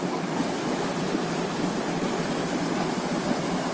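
A small stream running over stones: a steady, even rush of water.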